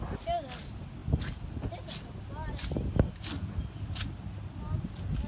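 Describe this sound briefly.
Footsteps on waterlogged grass and leaf litter.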